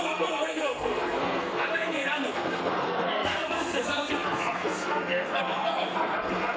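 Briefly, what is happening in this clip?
A man's voice through a stage microphone and PA, over dense crowd chatter.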